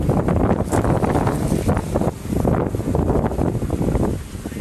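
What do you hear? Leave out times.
Wind buffeting a phone microphone held at a moving car's window.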